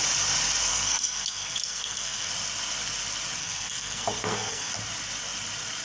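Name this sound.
frying sauce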